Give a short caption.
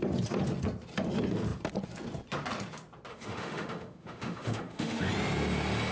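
Electric power saw cutting out a hot tub's plumbing and spray-foam insulation.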